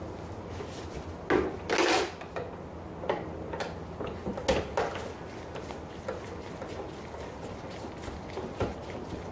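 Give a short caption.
Scattered small clicks, taps and knocks of hand work with a screwdriver at a jet ski's handlebar grip.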